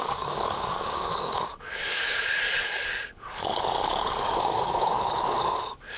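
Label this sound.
snoring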